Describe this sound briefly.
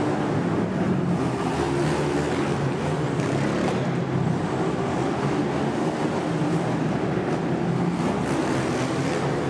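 Several sport quad (ATV) engines racing on an indoor flat track, revving up and down as the quads pass, with the sound filling a large hall.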